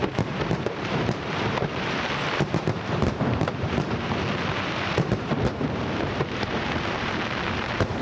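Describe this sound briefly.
Daytime fireworks barrage: shells bursting into smoke in a rapid, continuous stream of bangs and crackle, too many to count, with no let-up.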